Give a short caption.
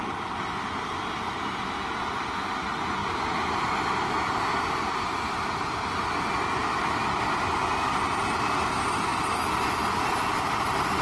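English Electric Lightning's Rolls-Royce Avon turbojets spooling up: a steady jet rush with a thin whine that slowly rises in pitch as it grows gradually louder.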